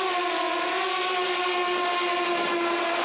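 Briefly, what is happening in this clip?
Walkera F210 3D racing quadcopter's brushless motors and propellers whining steadily in flight, heard from on board the frame. The pitch wavers up and down a little as the throttle changes.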